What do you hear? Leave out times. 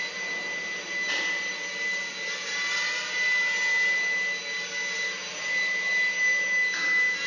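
Walkera QR Spacewalker toy octocopter's eight small electric motors and rotors whining, the pitch wavering up and down with throttle.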